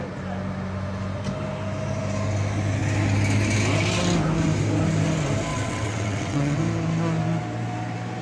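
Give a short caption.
A car passing on the street.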